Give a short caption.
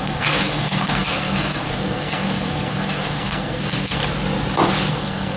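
Playing cards from an Exploding Kittens deck handled and sorted by hand: faint, scattered slides and light flicks of card against card, a few at a time. A faint steady low hum sits underneath.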